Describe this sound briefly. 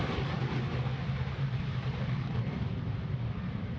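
Twin Rolls-Royce jet engines of the Aftershock jet fire truck running at full thrust on a high-speed run.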